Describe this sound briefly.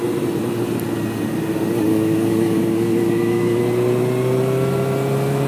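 Sport motorcycle engine running while riding, with wind rush on the helmet microphone. The engine note sags slightly.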